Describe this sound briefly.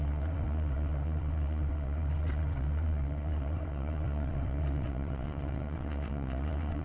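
Steady low rumble and hum of riding along a paved path, heard from a camera on the moving rider, with scattered small clicks from bumps in the pavement.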